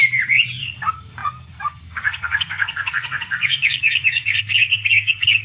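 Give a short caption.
A songbird singing loudly in long runs of fast, varied warbles and whistles.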